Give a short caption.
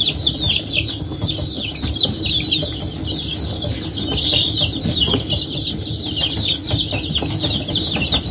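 A flock of young chicks peeping nonstop, many short, high, falling peeps overlapping, with some scuffling in the hay now and then.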